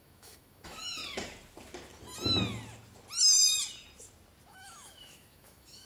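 Newborn kittens meowing: three loud, high-pitched cries about a second apart, each falling in pitch, the third the loudest, followed by several fainter short cries.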